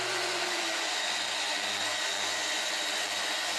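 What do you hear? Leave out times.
Belt grinder running, with a steel knife blade pressed against the abrasive belt and grinding in a shower of sparks. A steady, loud grinding noise with a motor note underneath.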